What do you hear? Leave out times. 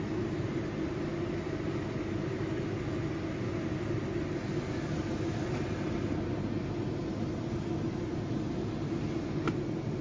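A steady mechanical hum and rumble that holds even and unchanging throughout.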